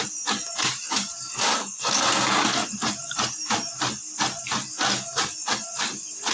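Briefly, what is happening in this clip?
Brother inkjet printer printing.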